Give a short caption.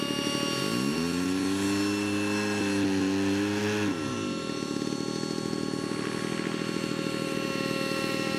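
Aeroworks Extra 260 model aircraft's engine running on the ground.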